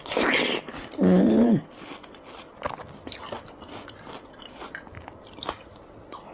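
Close-miked eating: a bite into a chunk of watermelon, a brief hum of the voice about a second in, then soft wet chewing clicks, and another bite near the end as a mouthful of rice goes in.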